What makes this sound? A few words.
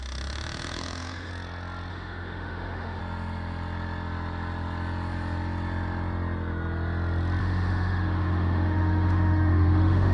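ATV engine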